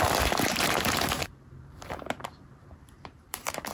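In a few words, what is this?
plastic bag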